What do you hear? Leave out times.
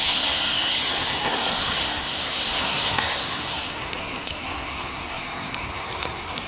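Small twig fire burning in a Rocket King stick stove.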